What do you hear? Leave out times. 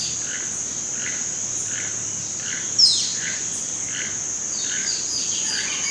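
Rainforest night chorus.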